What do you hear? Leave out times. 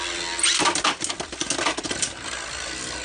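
Mirage Fafnir Beyblade spinning on the plastic stadium floor with a steady whir.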